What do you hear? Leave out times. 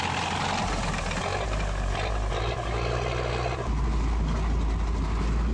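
Tracked vehicle's engine running as it drives along a muddy forest track.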